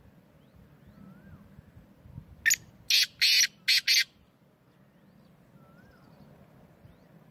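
Black francolin giving its call once: a loud, harsh, grating phrase of about five rough notes lasting about a second and a half, near the middle. Faint chirps of other birds are heard behind it.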